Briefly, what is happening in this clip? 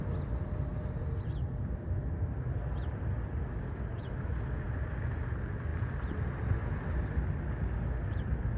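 Steady distant rumble and hiss of a Boeing 737's jet engines as it moves along the runway, mixed with wind on the microphone. A few faint, short, high chirps come through now and then.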